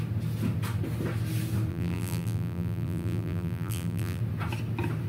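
A steady low hum in a small kitchen, with a few scattered light clicks and taps of utensils and dishes being handled.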